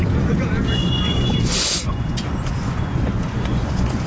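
Wind buffeting an outdoor microphone as a steady low rumble, with faint distant voices from the field. A faint high tone sounds about a second in, and a short hiss just before two seconds.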